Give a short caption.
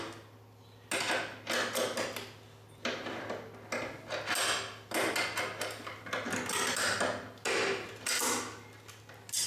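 Pliers turning and tightening a bolt through a wooden chair's corner joint: a run of short sharp clicks, one per stroke.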